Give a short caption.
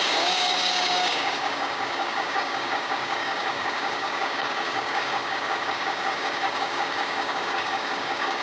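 Mobile crane's engine running.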